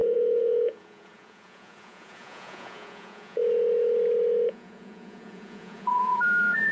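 Telephone line tones: two steady beeps, each about a second long and about three seconds apart, then three short tones stepping upward in pitch, the special information tone that comes before a 'number not in service' message. A faint hiss lies underneath.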